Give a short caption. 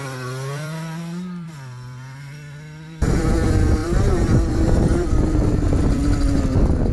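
Yamaha DT50's small two-stroke single revving as the dirt bike is ridden, its pitch rising and falling with the throttle.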